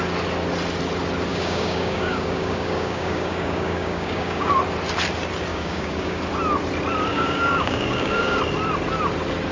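Steady low hum of an engine running. Birds call in short chirps through the second half, and a single sharp click comes about four and a half seconds in.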